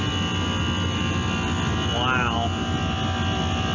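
Walk-in freezer condensing unit running: a steady hum of its compressors and condenser fans, with a brief voiced sound about two seconds in.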